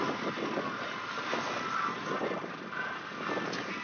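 Steady wind and water noise around a small open fishing boat at sea, with an uneven low rumble and no speech.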